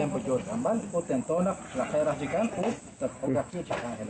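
A steady, high-pitched insect drone running under men's conversation.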